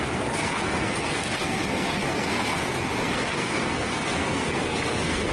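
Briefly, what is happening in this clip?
Steady rush of a fast-flowing river over its stony shallows.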